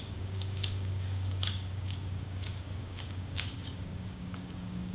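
Light, irregular clicks and crackles of cardstock and double-sided foam tape being handled, peeled and pressed onto a paper layer, over a steady low hum.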